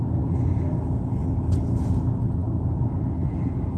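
Steady low rumble of a car's cabin, with a faint steady hum and a couple of brief high clicks about two seconds in.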